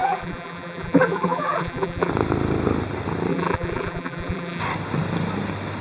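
Domestic cat purring in uneven stretches, with a brief steady high tone right at the start.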